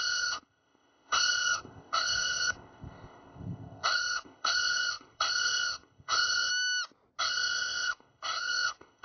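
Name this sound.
predator call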